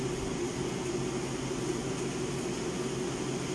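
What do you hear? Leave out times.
Steady machine hum with a few faint low tones held throughout.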